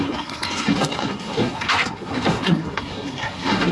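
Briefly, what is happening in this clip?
Water splashing and sloshing in a quick, irregular run of small splashes.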